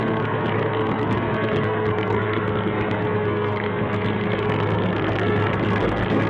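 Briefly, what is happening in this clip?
The engine of a 1927 Ahrens-Fox fire engine running steadily as the truck drives along a road.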